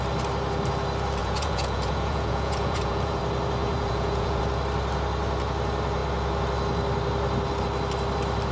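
Fishing boat's diesel engine running steadily, a constant drone with a steady hum, with a few faint clicks about one and a half to two and a half seconds in.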